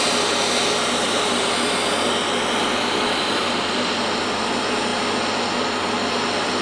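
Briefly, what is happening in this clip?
Steady hiss and hum of TIG welding as a steel pipe elbow is welded onto an exhaust flange, the arc held without a break.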